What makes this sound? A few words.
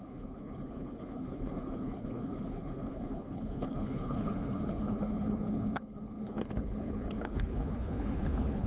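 diesel locomotive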